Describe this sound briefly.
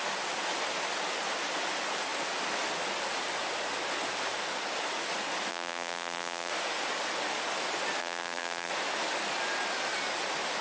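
Steady rush of flowing river water.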